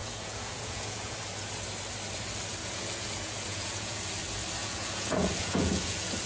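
Ground-beef burger patties sizzling in hot oil in a frying pan, a steady frying sizzle that grows slightly louder as more patties go in. A few short, sharp, louder sounds break in near the end.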